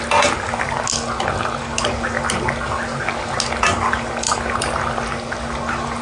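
Spaghetti boiling in a pan of water while being stirred with silicone tongs: a faint, steady bubbling with scattered small pops and clicks, over a low steady hum.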